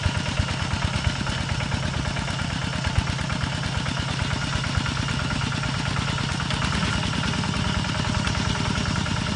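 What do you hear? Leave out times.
Two-wheel walking tractor's single-cylinder diesel engine running steadily under load as it pulls a laden trailer.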